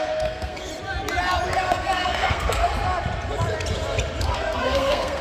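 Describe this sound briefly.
Basketballs bouncing on a hardwood court, with players' and coaches' voices carrying throughout, in a large arena.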